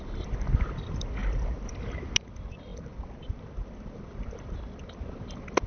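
Hand-eating sounds: fingers picking chicken off the bone on a steel plate, with chewing and small wet mouth clicks. Two sharp clicks stand out, one a little under two and a half seconds in and one about five and a half seconds in.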